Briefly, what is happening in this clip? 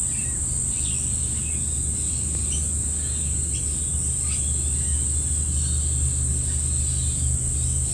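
Outdoor nature ambience.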